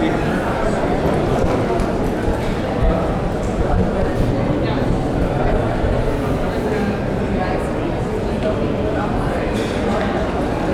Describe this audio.
Soundscapes > Indoors
I recorded this sound while being at the Zurich Airport hall. I was in line at the gate and I was waiting for boarding. There are a lot of hidden sounds in the people chatting around me. Recorded with Tascam Portacapture X6